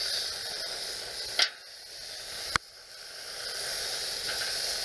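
Raw hamburger patties sizzling on a hot barbecue grill grate, a steady hiss that grows louder as more patties go down. Three sharp clicks against the metal grate along the way.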